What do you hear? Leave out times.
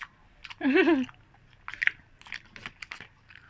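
Close-miked eating sounds: a plastic spoon clicking and scraping in a plastic cup, with chewing and lip-smacking.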